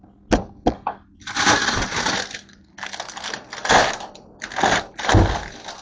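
A few sharp knocks, then the loud crinkling and rustling of a plastic produce bag of green grapes being pulled about and opened, in several bursts.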